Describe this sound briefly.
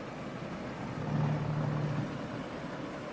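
Steady road and engine noise inside a van's cabin while driving.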